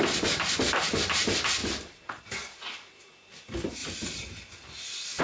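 Pine frame rubbed back and forth by hand on a board of 240-grit sandpaper glued to MDF, fine-finish sanding in quick rasping strokes. The sanding stops about two seconds in, followed by a few light knocks, one sharper near the end.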